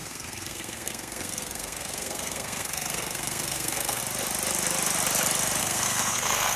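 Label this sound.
motor vehicle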